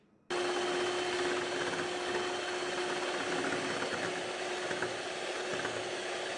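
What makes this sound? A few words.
hand mixer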